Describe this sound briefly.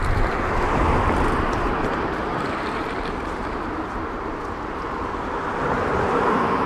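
Road traffic passing on a city street: vehicles go by one after another, each swelling up and fading away.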